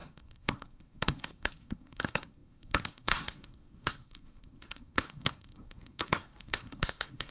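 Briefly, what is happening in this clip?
A few soft bird chirps.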